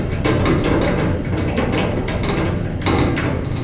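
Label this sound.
screwdriver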